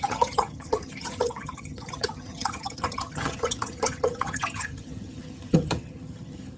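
Chicken broth poured from a glass measuring cup into a bowl of crumbled cornbread dressing, making many small splashes and drips for about five seconds. Then two dull knocks near the end.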